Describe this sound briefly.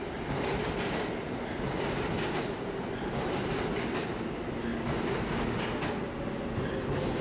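Kawasaki R143 subway train pulling into the station and braking to a stop. The wheels clack over the rail joints.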